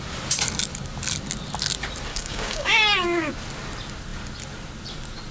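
A cat meows once, a single call of under a second that wavers and falls in pitch about two and a half seconds in. A few light clicks and knocks come before it.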